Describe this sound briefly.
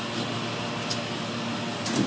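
Rear-loading garbage truck idling steadily with a low hum.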